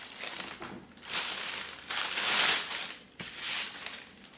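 Packaging crinkling and rustling as a parcel is pulled open and its contents are unwrapped, in several bursts, loudest around the middle.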